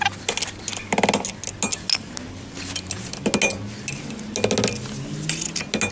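A steel screwdriver clinking and tapping against the wheel studs and new rear brake disc of a Ford Focus MK1: a string of irregular sharp metal clinks, a few of them ringing briefly.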